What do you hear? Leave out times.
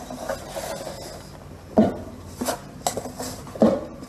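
Fingers rubbing and mixing dry wheat flour with salt and oil in a metal bowl, a soft rubbing noise broken by a few sharp knocks against the bowl.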